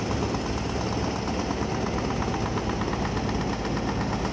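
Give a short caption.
Mini excavator breaking up reinforced concrete: continuous rapid hammering over the running diesel engine, a steady demolition din with no pauses.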